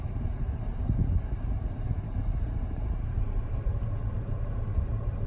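Steady low rumble of a car heard from inside its cabin, with a few faint clicks.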